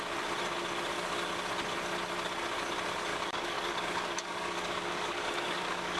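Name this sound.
truck engine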